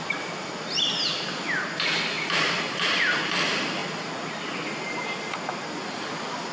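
A group of common hill mynas calling. There is an arched whistle that rises and falls about half a second in, then four loud, harsh calls with falling whistles among them over the next few seconds, and fainter whistles after.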